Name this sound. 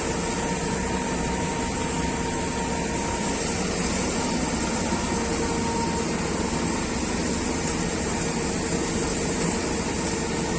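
crane engine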